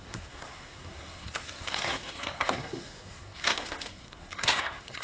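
Pages of a large dictionary rustling as they are turned quickly, several brisk page flips one after another, the loudest in the second half.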